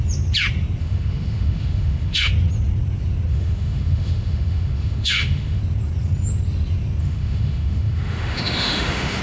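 Northern mockingbird giving three short, harsh calls a couple of seconds apart over a low steady rumble. About two-thirds through, a broad rushing noise like wind takes over.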